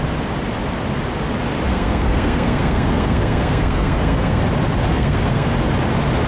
On the coast, hiding in the Rocks, Sound of the waves
Zoom H2n MS +XY